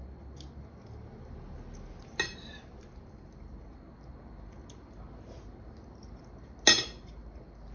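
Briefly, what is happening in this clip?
Metal fork clinking against a ceramic plate of pasta: four separate clinks spread out.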